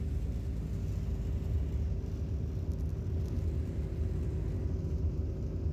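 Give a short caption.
MAZ-226 bus driving, heard from inside the passenger cabin: a steady engine drone over road rumble.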